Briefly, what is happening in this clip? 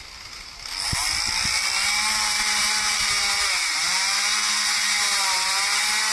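Stihl MS 181 two-stroke chainsaw with a carving bar cutting into oak, its engine pitch rising and falling as the chain bites and frees in the wood.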